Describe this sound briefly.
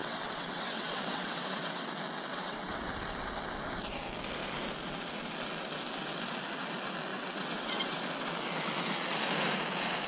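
Handheld gas torch flame hissing steadily while it heats the legs of a fan grill cover so they can be bent.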